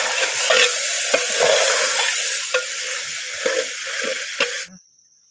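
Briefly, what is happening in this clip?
Tomatoes and potato sticks frying in hot oil in a pot over a wood fire.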